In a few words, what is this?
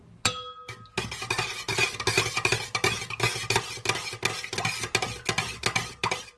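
mixing bowl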